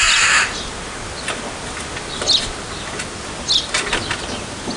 Unnamed Road, Isle of Islay, UK - Domestic soundscape of choughs and jackdaws at Kilchoman Church
unattended overnight recording of choughs nesting in Kilchoman Church, Islay. You can hear the wing beats, calls and footsteps as they go about their domestic business. I used Roland CS 10EM as a spaced pair to an Olympus LS-5. This is a short clip from the whole recording. No editing except extraction and fade out.
May 30, 2018
Since first posting this I have changed the recording title on the advice of a knowledgeable friend, Simon Elliott of the WSRS who says this is "a chough calling in the background (possibly juvenile, although young jackdaws can sound surprisingly choughy and I've been caught out before on Colonsay). I suspect that all the near-field stuff - definitely the calls, but also wings and footfalls are from jackdaw."